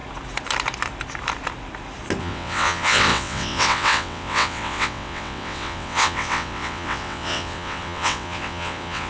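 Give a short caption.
Ghost Cube, a plastic 3x3 shape-mod twisty puzzle, being turned by hand. Its layers make irregular clicks and clacks in quick runs, with short pauses between the runs.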